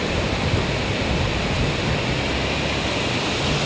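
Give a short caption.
Surf breaking and washing up the beach, mixed with wind buffeting the microphone, as a steady rushing noise.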